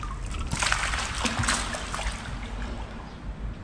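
Shallow seawater trickling and splashing, busier for a stretch about a second in.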